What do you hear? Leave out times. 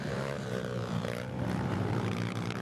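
Dirt bike engines revving hard, their pitch swinging up and down as the bikes spin their rear wheels in mud.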